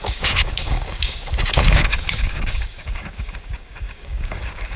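Hurried footsteps on a raised wooden plank walkway: an uneven run of knocks on hollow boards, busiest in the first few seconds.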